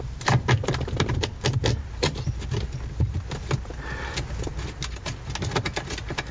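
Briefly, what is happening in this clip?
Irregular metallic clicks and clinks of a socket driver working the bolts of the gear lever housing, over low rubbing and handling noise.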